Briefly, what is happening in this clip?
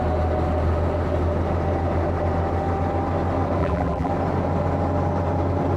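1937 Leyland fire engine's engine running under power take-off load, driving the Metz turntable ladder as it elevates: a steady low drone with a faint higher whine from the drive.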